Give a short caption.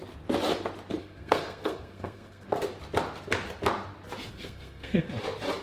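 Irregular knocks, taps and thuds of a loose plywood board as a person stands and shifts her weight on it, trying to press it into place where a protruding tile catches it.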